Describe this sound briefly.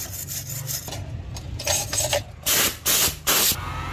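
Hissing spray bursts.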